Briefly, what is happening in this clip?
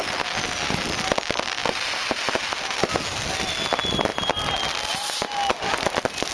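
Many fireworks and firecrackers going off in a dense, continuous crackle of bangs, with short high whistles that fall in pitch.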